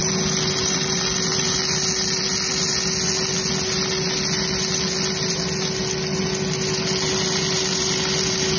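JJ George B.B. Prime propane salamander broiler's burner running full, a steady hiss with a low hum under it, as thick steaks sear beneath it.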